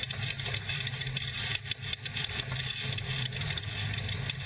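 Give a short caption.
Off-road race truck's engine running steadily under load, with a constant rattling and knocking of the chassis and cab over rough dirt and a steady rush of wind and road noise, heard from inside the cab.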